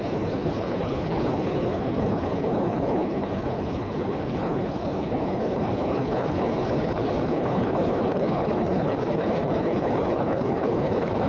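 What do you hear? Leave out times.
Onboard riding noise from a Suzuki GSX650F motorcycle at speed.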